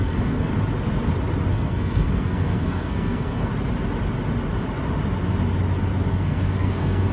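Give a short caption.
Steady engine and road noise of a BMW Z3 driving along, heard from the car.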